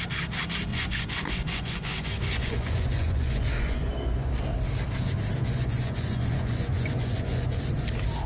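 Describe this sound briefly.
Sandpaper rubbed by hand along a wooden knife handle in quick, even back-and-forth strokes.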